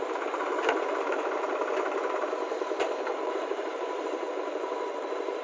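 Diesel engines of a JCB 3DX backhoe loader and a Swaraj 744 tractor running steadily while the backhoe digs, with a short sharp knock about half a second in and another about two and a half seconds in.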